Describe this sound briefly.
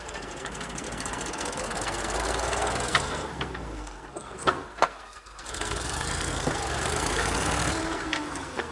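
GMC C7000 dump truck revving in repeated pushes, its engine note rising and falling each time, as it spins its tires and rocks back and forth: it is stuck in deep snow for want of tire chains.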